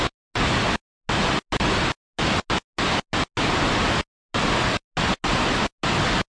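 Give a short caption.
Steady rushing of water pouring over a small rocky cascade into churning white water.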